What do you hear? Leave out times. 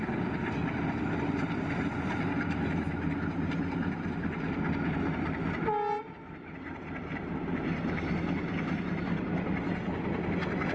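Two ALCo WDM-3D diesel locomotives hauling a long passenger train, their engines running under load with the rumble of the coaches on the track.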